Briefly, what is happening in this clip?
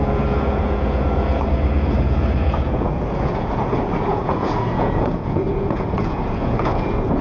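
EMD GP-9 diesel locomotive's 16-cylinder two-stroke engine idling.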